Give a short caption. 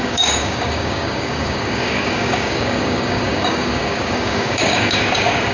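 Sharp clinks and taps of a glass measuring beaker and brass hose fittings being handled.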